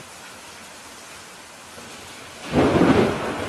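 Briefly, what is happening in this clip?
Steady rain hiss with thunder.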